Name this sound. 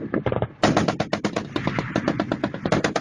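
autocannon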